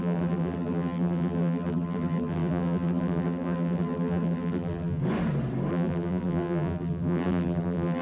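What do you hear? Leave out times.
A 1964 Chevy Nova late model race car's engine idles loudly and is blipped several times, the revs rising and falling.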